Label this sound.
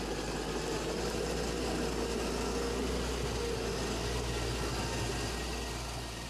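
tractor engine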